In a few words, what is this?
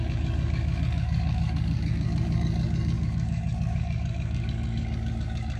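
car engine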